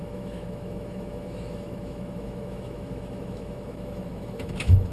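Steady low machine hum with a faint steady tone over it, then a few clicks and a dull, low thump near the end.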